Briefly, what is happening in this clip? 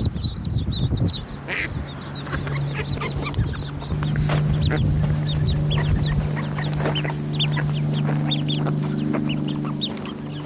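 A brood of ducklings peeping.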